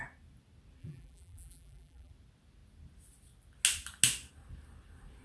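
A handheld lighter clicked twice, two sharp clicks about half a second apart a little past halfway, as it is struck to light a sage bundle.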